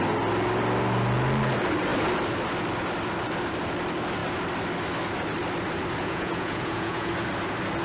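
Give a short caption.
Supercharged nitro-burning Hemi V8 of an NHRA funny car running in the pits during a warm-up. It is loud and continuous.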